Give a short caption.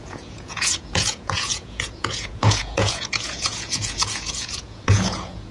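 Metal spoon stirring a thick paste of dish soap and baking soda in a plastic tub.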